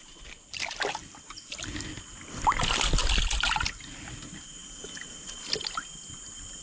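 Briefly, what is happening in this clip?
Water sloshing and splashing in the bottom of a small boat in irregular bursts as a freshly caught fish lying in it is handled.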